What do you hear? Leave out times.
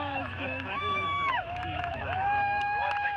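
A demolition-derby car engine running.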